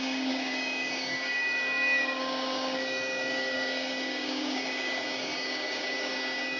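CNC router spindle running with a steady whine while its small carving bit cuts a relief into wood, over a continuous hiss of cutting; briefly louder about one and a half seconds in.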